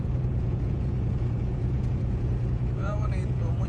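Steady low engine drone and road noise heard inside the cab of a truck cruising at highway speed. A man's voice comes in near the end.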